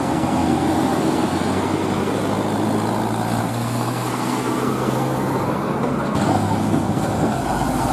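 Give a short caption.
Diesel engines of a JCB 3DX backhoe loader, a Mahindra tractor and a TATA tipper truck running as they drive along the road, the engine note shifting a few times.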